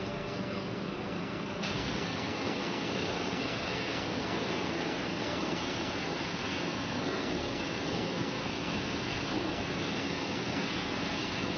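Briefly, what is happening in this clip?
Gas pressure washer running steadily, its small engine under a constant hiss.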